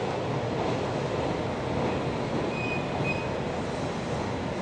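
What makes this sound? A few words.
freight train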